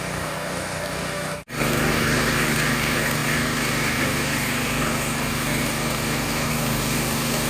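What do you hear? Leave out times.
The 9 HP Honda GX single-cylinder petrol engine of a walk-behind power tiller runs steadily under load, driving a PTO rotary plough through the soil.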